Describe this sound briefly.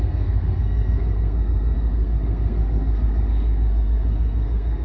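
A freight train passing over a bridge.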